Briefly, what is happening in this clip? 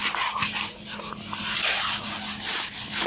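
A handheld eraser wiping a whiteboard clean in rapid back-and-forth strokes.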